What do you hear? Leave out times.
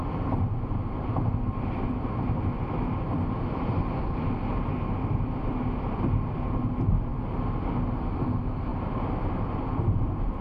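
Steady in-cabin road noise of a car cruising at motorway speed: tyre rumble and engine drone with a faint steady hum, picked up by a dashboard camera's built-in microphone.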